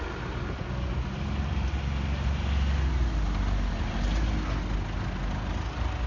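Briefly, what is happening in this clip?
Tractor diesel engines running, a Massey Ferguson 398 moving off close by.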